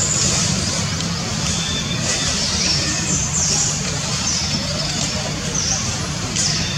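Outdoor ambience: a steady low hum under faint, high bird chirps, with a couple of short clicks near the end.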